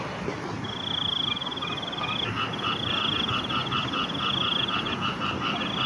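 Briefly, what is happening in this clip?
Frogs calling in a chorus.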